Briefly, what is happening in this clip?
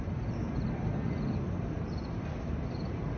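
Steady outdoor rushing noise with a low rumble underneath and no distinct events.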